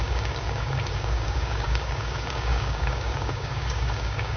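Plantain slices shallow-frying in hot oil in a frying pan: a steady sizzle with scattered small pops.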